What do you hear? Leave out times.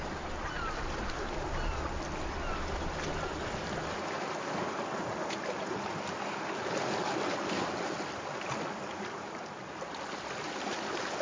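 Water washing and lapping in a harbour, as an even wash that swells now and then.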